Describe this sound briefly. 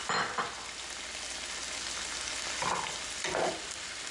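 Sliced red onion and carrot sticks sizzling in oil in a frying pan, with knocks and scrapes of a wooden spoon stirring them.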